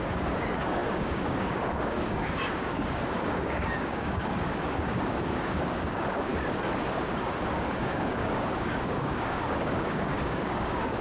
Soundscapes > Nature
lake shore-day 1
Ambient recording in a lake shore. Medium wind. Some seagulls and dogs might be heard.